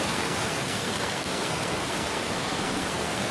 Gusts of wind in the ruins of the castle of Emblève in Aywaille, Belgium. It's winter, it's raining and some dead trees are creaking in the background.